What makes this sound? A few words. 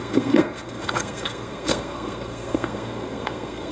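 ratchet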